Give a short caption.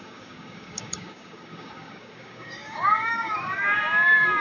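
A recording of a cat meowing, played through laptop speakers.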